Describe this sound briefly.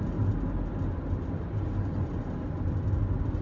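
Road noise inside a moving car's cabin: a steady low rumble of engine and tyres on the road. A few short low thumps stand out.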